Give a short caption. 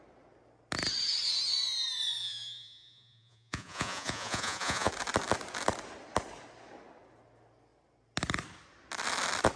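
Pyro Box NOS Explosion 30-shot 500 g firework cake firing.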